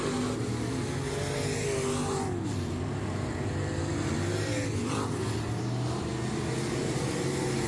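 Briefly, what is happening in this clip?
Several dirt-track limited modified race cars running laps together, their engines rising and falling in pitch again and again as they accelerate off the turns, back off and pass by.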